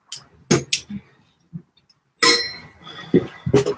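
A few light taps and knocks, then a loud sharp clink about two and a half seconds in that rings on briefly, followed by softer knocks.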